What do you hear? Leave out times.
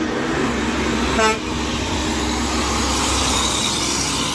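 Heavy diesel trucks, loaded dump trucks and a tanker, running in slow traffic with a steady low engine rumble.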